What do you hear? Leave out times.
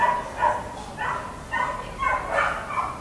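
Dogs barking in the distance.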